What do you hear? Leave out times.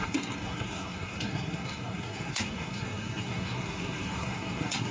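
Steady low hum with three short sharp clicks.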